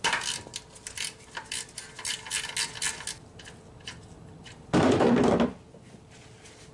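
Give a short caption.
Metal hand tools and parts clinking and knocking under a car during an oil change.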